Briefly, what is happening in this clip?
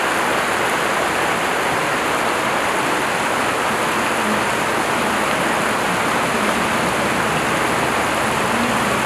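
Steady rushing of a mountain stream over rocks.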